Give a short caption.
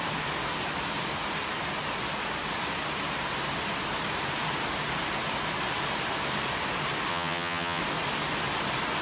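Heavy rain pouring steadily onto dense foliage and a corrugated roof, with runoff streaming off the roof's edge.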